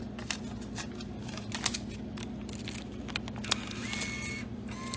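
A paper bill rustling and crinkling with scattered clicks as it is pushed into a soda vending machine's bill acceptor, over a low steady hum. About four seconds in a steady whine starts: the bill acceptor working the bill, which it turns back because the machine does not take fives.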